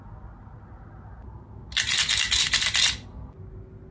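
A quick run of sharp, light plastic clicks and rattles, about a dozen in just over a second, starting about two seconds in, as a small plastic collectible figure is handled.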